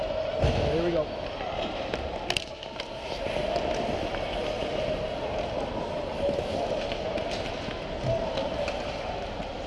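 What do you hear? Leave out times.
Ice hockey play on the rink: skates on ice and sticks and puck clacking, with a few sharp knocks spread through, over steady background noise and distant voices.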